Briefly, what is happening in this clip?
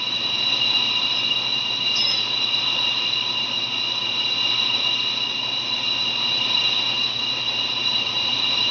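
Brake lathe refacing a spinning Toyota Fortuner brake rotor: the cutting tool on the disc face gives a steady, high-pitched metallic squeal over the machine's running noise.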